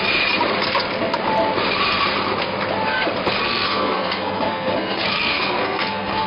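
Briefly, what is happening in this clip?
Snack packing machine running, with fried beans rattling through its stainless feeder and hopper as a dense, continuous clatter of small clicks over a steady machine hum. Short steady tones recur now and then.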